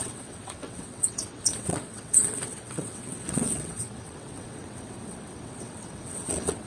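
Small songbirds, a tit and a Eurasian nuthatch, at a cloth-covered seed table: light wing flutters and soft landings, with two short, very high, downward chirps about one and two seconds in.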